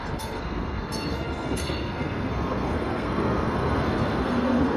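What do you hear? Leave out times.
St. Louis MetroLink light-rail train pulling into the station.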